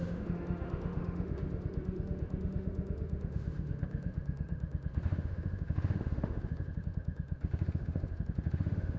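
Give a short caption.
Royal Enfield Classic 350's single-cylinder engine running under way, its exhaust heard steadily.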